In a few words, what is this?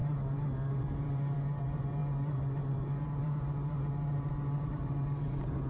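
outboard motor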